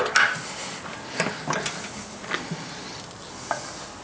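A few light knocks and clicks from handling at an open kamado grill, the sharpest about half a second in, over a faint steady sizzle of bacon-wrapped turkey breast on the hot grate.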